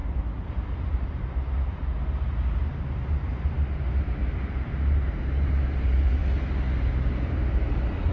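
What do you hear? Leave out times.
Steady outdoor ambience: a low rumble with a fainter hiss above it, and no distinct events.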